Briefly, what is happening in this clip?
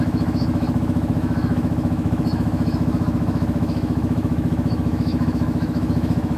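Small boat engine running steadily as it moves a floating bamboo cottage along the river: an even drone with a fast, regular beat that holds the same pitch and level throughout.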